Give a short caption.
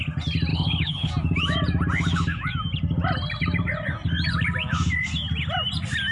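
Several caged white-rumped shamas (murai batu) singing at the same time in competition: rapid, overlapping whistles and chirps that rise and fall, over a steady low hum.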